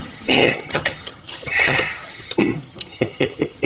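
A man clearing his throat with a few short, separate rasps while waiting on the telephone, then a brief murmur near the end.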